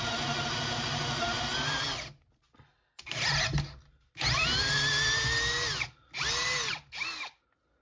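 Brushless cordless drill (Parkside Performance PABSP 20-Li C2) drilling with a 24 mm bit, running steadily until it stops about two seconds in. Then come four short trigger pulls, the motor spinning up and winding down each time; the longest, around four and a half seconds in, rises in pitch before falling away.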